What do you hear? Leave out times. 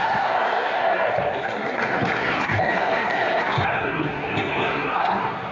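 Basketball game sound in a large gym: a ball dribbling and bouncing on a hardwood court, with players and spectators calling out over the echoing hall.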